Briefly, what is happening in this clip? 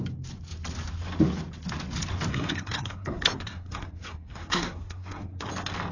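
Freshly caught fish tipped out of a wire-mesh fish trap, slapping and flopping against the floor of the boat and the trap's mesh in a dense run of wet slaps and knocks.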